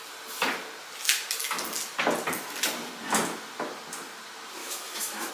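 A series of separate knocks and clunks at uneven intervals, the sound of hard objects being handled and set down.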